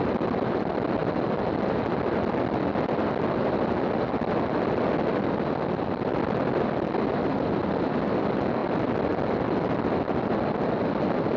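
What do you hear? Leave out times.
Steady, even rush of airflow and engine noise from an aircraft in flight, with wind on the microphone.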